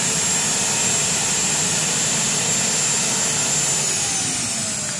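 Homemade turbojet engine running with a loud rush and a high, steady whine. About four seconds in, the whine starts to fall in pitch and the level eases off as the engine spools down.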